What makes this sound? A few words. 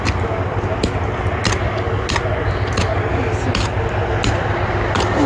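mattock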